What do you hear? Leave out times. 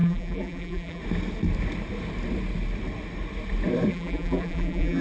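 Sailing yacht under way.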